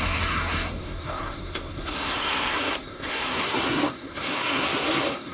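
Turning gouge cutting a spinning wooden blank on a wood lathe: a rough, hissing scrape that comes in passes about a second long, with short breaks between them.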